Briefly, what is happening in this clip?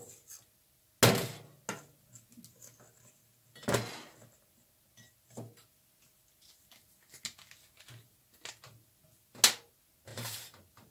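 A series of clunks and knocks as glass bottles and a measuring cup are handled and set down on a stainless-steel counter.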